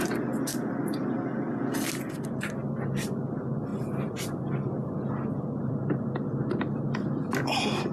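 Light plastic clicks, taps and scrapes from handling an AeroGarden hydroponic unit as it is moved and set in place, over a steady low background hum; a few sharper knocks come near the end.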